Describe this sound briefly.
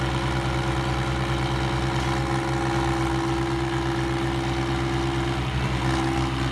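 The diesel engines of a John Deere 5050D and a Sonalika 35 DI tractor run steadily under heavy load as the two pull against each other.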